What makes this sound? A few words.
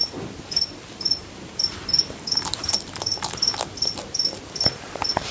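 cricket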